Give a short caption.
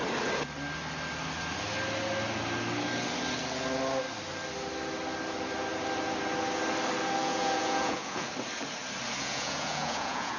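A locomotive's multi-chime air horn sounds out of sight.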